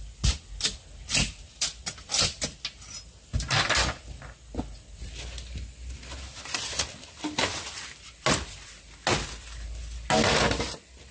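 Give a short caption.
Irregular series of sharp knocks and clicks, like hand work with tools or materials.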